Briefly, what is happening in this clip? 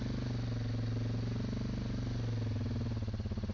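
ATV engine running steadily as the machine is ridden over a rough trail, its pitch drifting up and down with the throttle.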